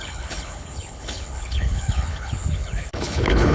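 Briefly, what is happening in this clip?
Birds calling in the open, short chirps over a steady high hiss and a low rumble.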